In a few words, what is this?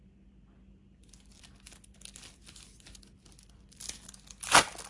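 plastic wrapper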